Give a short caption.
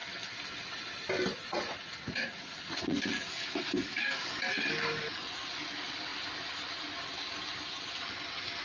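Chopped tomatoes and onions frying and sizzling in hot oil in a large aluminium pot.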